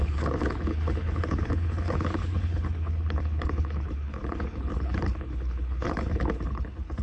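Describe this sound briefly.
Motorcycle on the move in traffic: a heavy, continuous low rumble of wind, engine and road noise, with many short knocks and rustles.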